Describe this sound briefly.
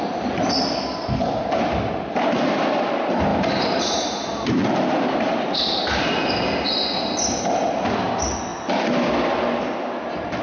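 Doubles racquetball rally: the rubber ball smacking off racquets and the court walls at irregular intervals, each hit echoing in the enclosed court, with short high squeaks from shoes on the wooden floor.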